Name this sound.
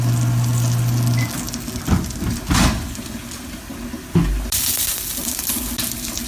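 frying pan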